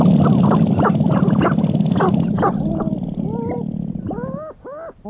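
Sharp-tailed grouse displaying on a lek: a fast, low, continuous rattle of stamping feet and rattling tail feathers under repeated short clucking calls. About three and a half seconds in, the rattle fades and several rising, whining calls take over.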